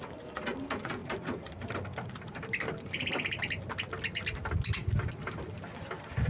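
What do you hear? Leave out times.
Budgerigars giving scattered short chirps and chatter.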